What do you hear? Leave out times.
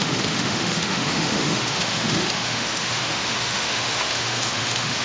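Heavy rain falling steadily on a paved patio and lawn.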